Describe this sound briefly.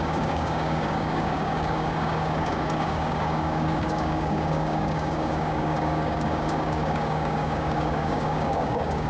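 Interior running sound of a 115 series electric train's motor car at speed: a steady hum from the traction motors and gears, whose pitch shifts a little, over the rumble of wheels on rail.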